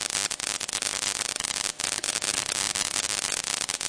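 Steady low hiss of the recording's background noise with faint crackling clicks throughout, one a little more distinct about halfway through; no speech.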